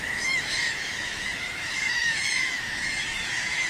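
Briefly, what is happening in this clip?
A large flock of seabirds calling continuously, many short high calls overlapping into a dense chorus, over the low wash of waves on rocks.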